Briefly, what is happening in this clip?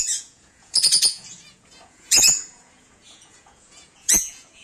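Rosy-faced (peach-faced) lovebirds calling.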